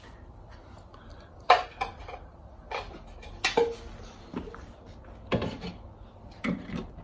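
Light, irregular knocks and clatters of a small toy cooking pot and toy kitchen pieces being picked up from a wooden floor and set down on a toy stove, about one knock every second from about one and a half seconds in.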